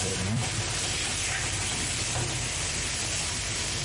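Chicken pieces sizzling in masala in a frying pan while a spatula stirs them, with a few soft scrapes against the pan.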